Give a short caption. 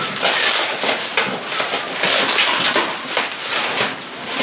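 Bubble wrap and plastic packaging crinkling and rustling as it is pulled off by hand, a dense stream of small irregular crackles.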